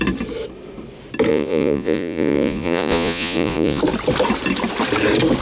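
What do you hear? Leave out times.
A small pike thrashing and splashing at the surface beside a rowboat as it is scooped into a landing net, with water pouring off the net as it is lifted out. Two sharp knocks against the boat come before the splashing starts.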